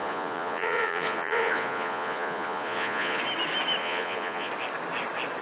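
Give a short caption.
Small waves washing and splashing against shore rocks.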